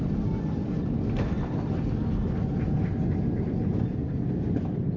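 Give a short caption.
Steady loud rumble inside the cabin of an Airbus A330 rolling along the runway after landing, from the engines and the wheels on the runway, with a few faint clicks.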